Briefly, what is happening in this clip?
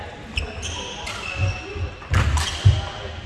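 Badminton rackets smacking shuttlecocks in sharp, irregular cracks that echo in a large hall. Sneakers squeak in short high chirps on the wooden court floor. Indistinct players' voices run underneath.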